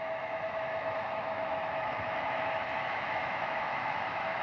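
Embraer 170 jet airliner taxiing, its two General Electric CF34-8E turbofans running at low power: a steady jet hiss with one constant whine, slowly growing louder.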